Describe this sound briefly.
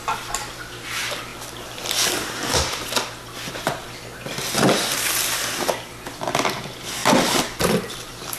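Cardboard shipping boxes being handled and the packing tape on one slit open with a knife.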